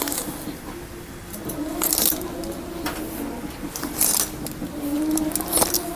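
Plastic clip hangers clacking and scraping along a metal clothing rack as garments are pushed aside, in several short bursts. The loudest burst comes about two seconds in.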